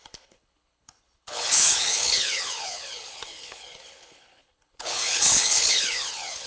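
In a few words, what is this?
miter saw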